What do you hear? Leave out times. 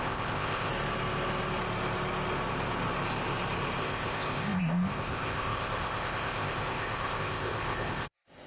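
Backhoe loader's diesel engine running steadily as the machine drives with a load on its front forks.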